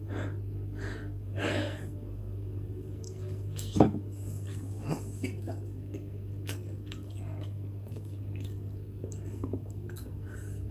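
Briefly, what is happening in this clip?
A man sniffling and blowing out sharp breaths through his nose, a string of short noisy bursts spread through.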